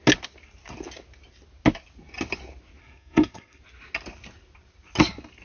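A series of sharp knocks: four loud strikes spaced about one and a half to two seconds apart, with fainter taps between them.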